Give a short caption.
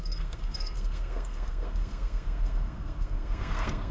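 Coffee-shop room ambience.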